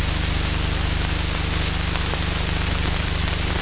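Steady hiss with a low electrical hum underneath: the noise floor of a silent newsreel's blank soundtrack, with no sound of the pictured scene.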